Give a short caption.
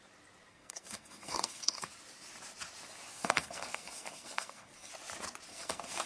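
Small cardboard retail box and its packaging handled by hand.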